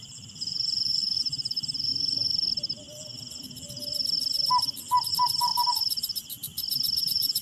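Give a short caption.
Night insects trilling loudly in long high-pitched pulses, one after another with short breaks.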